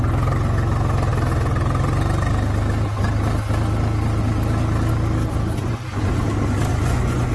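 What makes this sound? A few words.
diesel engine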